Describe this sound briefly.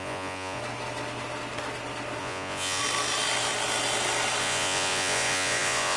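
Craftsman table saw running.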